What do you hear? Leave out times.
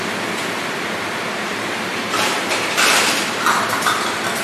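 Steady hum of kitchen ventilation.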